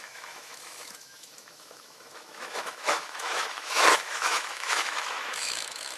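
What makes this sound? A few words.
bicycle tyres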